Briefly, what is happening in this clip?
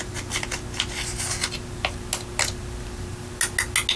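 Pressed eyeshadow being scraped and crumbled out of its plastic compact with a small tool: a run of faint scratches and small clicks.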